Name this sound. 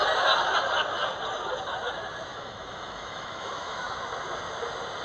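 audience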